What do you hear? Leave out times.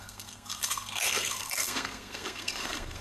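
Close-up biting and chewing of a stacked potato crisp from a Pringles can: a few crisp crunches.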